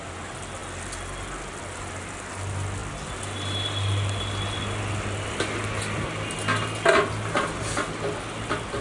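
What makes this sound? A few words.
vehicle engine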